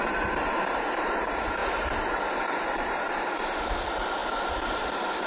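Steady, loud static-like hiss with a thin, steady high tone running through it.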